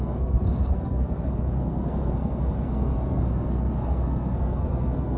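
Inside the cab of a loaded semi-truck cruising at motorway speed: a steady, low engine drone with road noise.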